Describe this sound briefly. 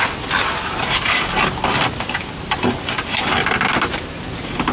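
Dry bamboo strips rustling, scraping and crackling as they are wrapped tight around a bamboo pole to lash it, a long run of irregular clicks and snaps.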